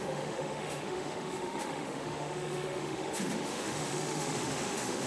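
Commercial laundry machinery running with a steady drone and hum, with a single knock about three seconds in.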